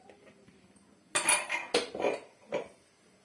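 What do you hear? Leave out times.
Kitchen utensil clatter.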